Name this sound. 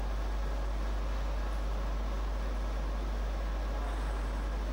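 table tennis ball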